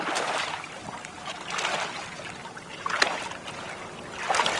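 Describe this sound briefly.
Wet mud and shallow water sloshing and squelching as a person works through them.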